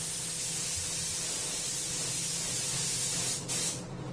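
Gravity-feed air spray gun spraying: a loud, steady hiss of compressed air and atomised paint. It breaks off briefly about three and a half seconds in, gives one short burst more, then stops, leaving a fainter hiss.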